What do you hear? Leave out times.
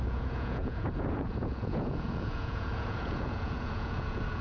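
A vehicle's engine running with road noise while driving, the engine note drifting slowly up and down with speed.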